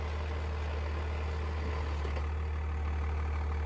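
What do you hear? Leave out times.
Dodge Ram pickup's engine idling with a steady, deep rumble.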